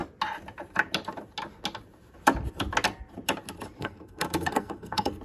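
Irregular small clicks and taps as a sewing machine's drop-in bobbin case is handled and seated back into its housing under the needle plate, with the strongest click about two and a half seconds in.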